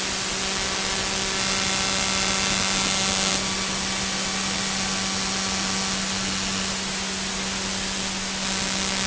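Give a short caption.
Raw I/Q data from the Sentinel-1 C-band radar satellite played as audio: a steady static hiss with a constant low hum.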